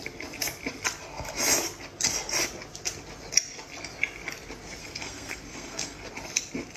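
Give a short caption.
Close-up eating sounds of a person chewing braised octopus: wet, sticky chewing and lip smacks, with several longer slurps as tentacles are sucked in, and light chopstick clicks against the plate.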